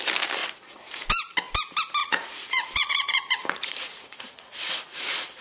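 A squeaky plush dog toy squeaking in a quick run of short, high squeaks over about two seconds as a small dog bites at it. Wrapping paper rustles briefly near the start and again about five seconds in.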